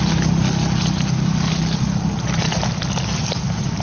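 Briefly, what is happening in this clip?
Steady low hum of a distant engine, with light crackling rustles of dry leaves.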